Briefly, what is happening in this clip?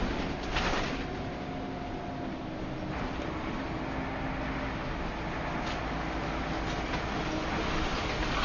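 Scania CN94UB Omnicity city bus heard from inside while it drives.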